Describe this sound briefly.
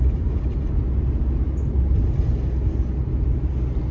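A car on the move: a steady low rumble of road and engine noise.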